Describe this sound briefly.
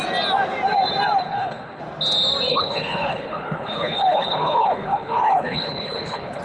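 Wrestling shoes squeaking on the mats in short, repeated chirps.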